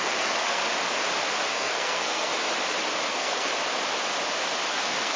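Whitewater of a steep, rocky stream below the Triberg waterfalls, rushing and splashing over boulders in a steady, even hiss.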